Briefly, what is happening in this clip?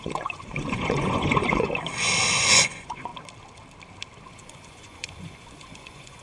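Scuba diver breathing through a regulator underwater.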